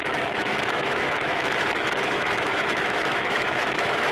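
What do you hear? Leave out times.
Tümosan 8175 tractor engine running steadily at working speed while pulling a five-furrow mouldboard plough through the soil.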